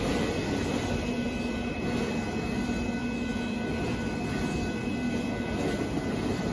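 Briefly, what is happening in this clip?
Union Pacific freight train of autorack cars rolling past at close range: a steady, loud rumble and clatter of wheels on rail, with faint steady high-pitched tones above it.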